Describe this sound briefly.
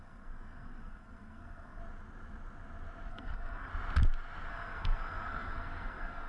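Wind rushing over a camera microphone on a paraglider pilot in flight.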